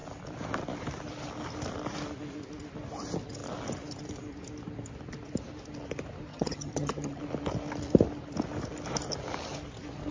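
Close rustling of clothing and brush, with scattered small ticks and crackles, as someone works with his hands at ground level among dry weeds and grass. The sharpest tick comes about seven and a half seconds in. A faint, steady, even-pitched hum runs under most of it.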